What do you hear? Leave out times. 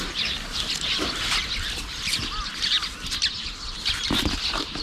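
Open-air ambience with birds.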